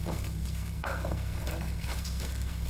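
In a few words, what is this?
electric stapler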